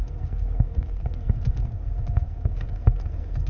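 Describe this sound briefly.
Typing on a computer keyboard: a run of irregular keystroke clicks over a steady low hum.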